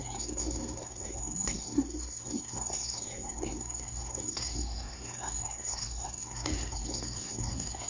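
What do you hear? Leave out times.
Insects droning steadily in a high tone over quiet garden ambience.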